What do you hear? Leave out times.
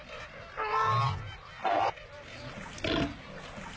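Four short, loud animal calls, goose-like honks.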